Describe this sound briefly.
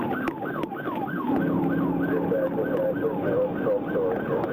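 Police car siren in a fast yelp.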